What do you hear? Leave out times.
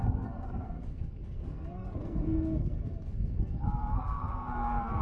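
Cattle mooing repeatedly.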